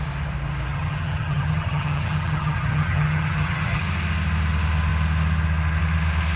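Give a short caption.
John Deere 8210T tracked tractor's six-cylinder diesel engine running steadily under load while pulling a plough through soft, waterlogged soil.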